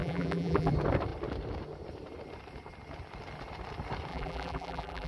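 Boat's outboard motor running with a steady hum, which drops away about half a second in, leaving a steady rush of wind noise.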